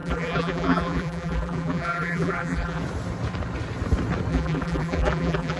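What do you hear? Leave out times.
Wind buffeting the microphone over a small boat running at speed on a Yamaha 70 hp outboard through choppy water.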